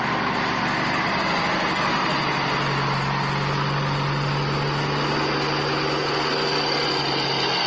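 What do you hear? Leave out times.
Heavy truck engine running, its pitch rising and falling again and again as it revs and eases off.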